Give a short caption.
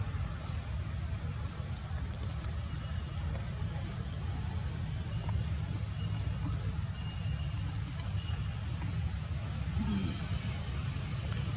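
Steady high-pitched insect drone over a low steady rumble.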